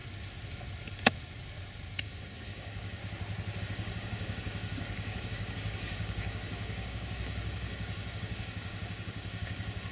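A faint, low engine rumble with a fast, even pulse that builds over a few seconds and then fades away, like a motor vehicle passing at a distance. A single sharp click comes about a second in.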